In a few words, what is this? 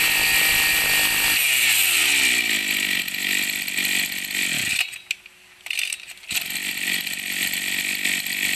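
brush cutter engine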